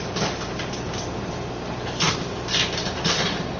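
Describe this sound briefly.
Several brief, scratchy rustles at irregular intervals over a faint steady background.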